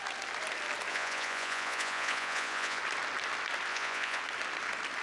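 Large audience applauding: a dense, steady clatter of many hands clapping, echoing in a big hall.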